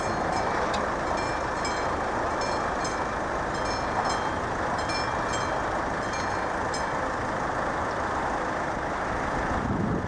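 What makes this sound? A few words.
crossing bell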